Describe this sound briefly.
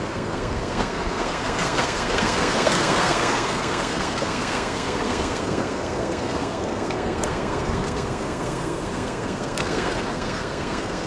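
Sea waves washing against the rocks of a jetty, with wind on the microphone.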